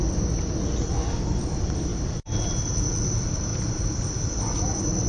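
Steady, continuous high-pitched insect chorus over a low background rumble, briefly cut by a momentary break in the audio about two seconds in.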